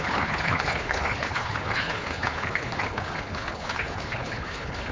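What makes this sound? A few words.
applause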